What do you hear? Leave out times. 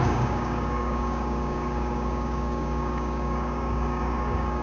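A steady electrical hum made of several fixed tones, unchanging throughout.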